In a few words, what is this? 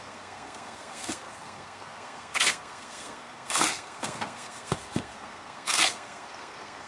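wood chopping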